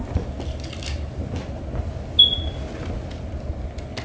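Clothing being handled and rustled as garments come out of a cardboard box, with one short, sharp high-pitched sound a little past halfway.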